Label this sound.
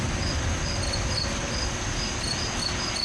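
cricket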